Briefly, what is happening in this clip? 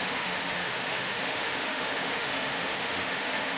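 Tractor-driven wheat thresher running steadily while wheat sheaves are fed in. It gives a constant machine drone with a steady hum from the tractor engine and the spinning threshing drum.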